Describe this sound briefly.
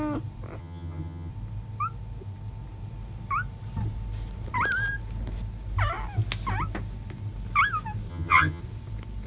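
Five-day-old Labrador retriever puppies squeaking and whimpering.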